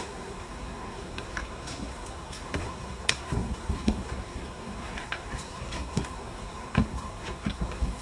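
A bare hand mixing boiled pork trotter pieces in a soy sauce and Sprite marinade in a pan: irregular wet squelches and small clicks of meat and bone knocking against the pan. A faint steady high tone runs underneath.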